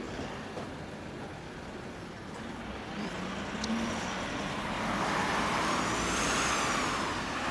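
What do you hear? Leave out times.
Road traffic noise.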